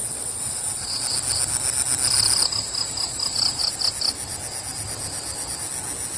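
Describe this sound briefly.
Insects chirring in a steady high pulsing trill.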